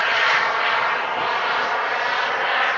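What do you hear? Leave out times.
Wren 160 Pro model gas turbine powering a radio-controlled jet in flight, a continuous whine that rises and falls as the jet passes.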